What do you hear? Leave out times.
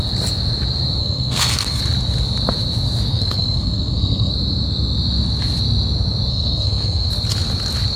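Insects chirring in a steady, unbroken high-pitched chorus, with scattered footsteps and crunches on the leaf-littered forest floor over a low rumble.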